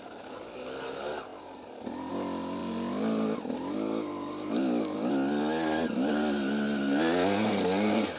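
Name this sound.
dirt bike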